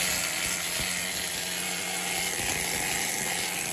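Pneumatic air hammer chipping rust off a van's corroded steel underbody, running steadily.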